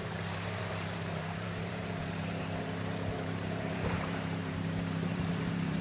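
Powerboat's Ford 460 big-block V8 running steadily at speed, a low, even drone that grows slightly louder near the end.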